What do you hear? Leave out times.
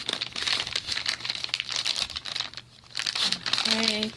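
Plastic crinkling and crackling as the thin plastic sleeve of an MRE flameless ration heater is handled and opened to take the foil entrée pouch, going on almost without a break with a few short lulls.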